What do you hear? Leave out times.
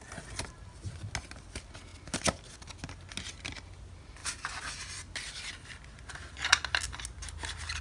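A folded paper cassette insert rustling and a clear plastic cassette case being handled, with scattered sharp clicks and scrapes.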